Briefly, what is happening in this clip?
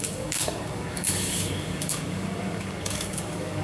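Knife cutting and scraping a ridge gourd on a kitchen counter.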